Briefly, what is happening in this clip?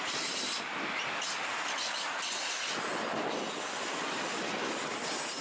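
Autorack freight cars rolling past on the rails: a steady rumble and rattle of wheels and car bodies, with brief high-pitched wheel squeals and scattered clanks.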